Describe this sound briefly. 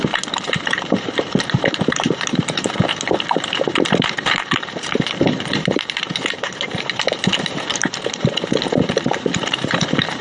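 Coral reef heard underwater: a dense, continuous crackle of countless short, sharp clicks from snapping shrimp.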